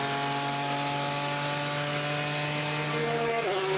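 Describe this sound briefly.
Straight-six engine of a 1989 BMW 325i E30 race car heard from inside the cabin at full power.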